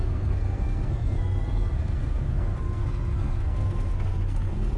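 Steady, loud low rumble of a vehicle's engine, heard from inside the vehicle.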